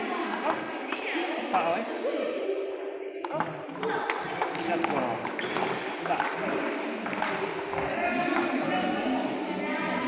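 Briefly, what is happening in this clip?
Table tennis balls clicking off rackets and table tops in quick, irregular rallies, with strikes overlapping from more than one table.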